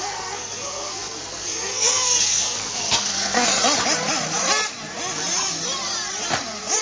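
Several 1/8-scale nitro RC buggy engines revving, their pitch gliding up and down with the throttle, louder about two seconds in as the cars pass close by. A few sharp knocks are mixed in.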